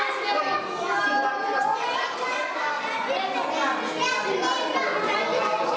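Many children's voices chattering and calling out over one another, steady throughout, in a large hall with a hard floor.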